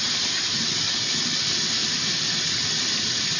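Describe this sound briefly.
A few faint clicks of a pump soap dispenser and hands being rubbed.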